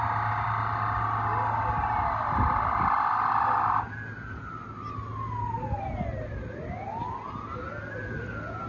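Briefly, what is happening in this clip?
Fire-and-rescue vehicle sirens wailing.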